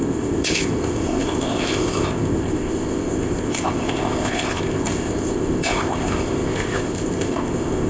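A steel ladle stirring rice, potatoes and water in a metal pressure cooker: liquid sloshing, with the ladle clinking against the pot several times, sharpest about half a second in. A steady low hum runs underneath.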